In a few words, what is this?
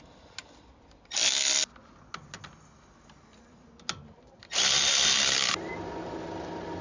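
power tool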